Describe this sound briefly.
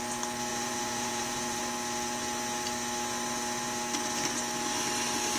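Steady electrical hum made of several fixed tones that do not change, with a few faint ticks.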